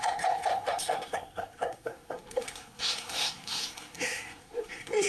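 A woman laughing: a long run of quick, high-pitched laughs, about six a second, that fade out over the first three seconds. Then a breath, and louder laughter or voice near the end.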